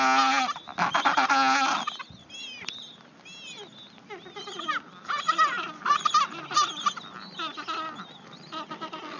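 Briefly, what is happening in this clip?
Adelie penguin colony calling: many birds give pulsing, throaty calls and short high chirps.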